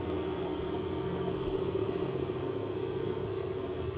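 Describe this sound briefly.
Orion VII NG transit bus's Cummins ISL diesel engine and Allison B400R automatic transmission under way.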